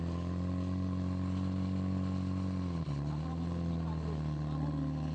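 Portable fire pump's engine running at high revs, driving water through the hoses to the two nozzles. Its pitch dips briefly about two and a half seconds in, then steadies again.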